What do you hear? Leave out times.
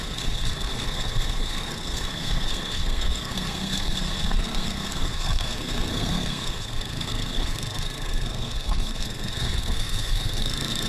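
Two-wheel-drive off-road motorcycle's engine running under way, its revs rising and falling in several swells as the throttle opens and closes. A steady high whine sits underneath, and there are occasional sharp knocks.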